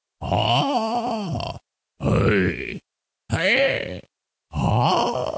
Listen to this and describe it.
A man who wants to teach you the old skill of using a sword... If only he could find one...